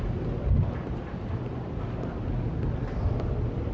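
Wind buffeting the camera microphone, heard as an uneven low rumble with one brief louder thump just under a second in.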